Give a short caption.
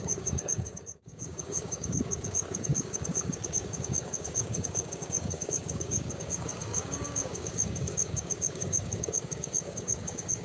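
Insects trilling steadily in a fast, high-pitched pulsing chorus.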